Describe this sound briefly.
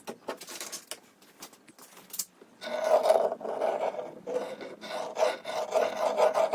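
Hand work on veneer patches: stretches of rubbing and scraping, with small knocks and clicks as pieces and tools are handled and set down.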